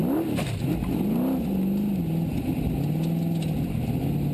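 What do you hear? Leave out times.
Formula Offroad buggy's engine heard from inside the cockpit: held at high revs.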